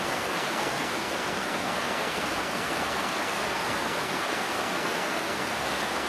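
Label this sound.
stream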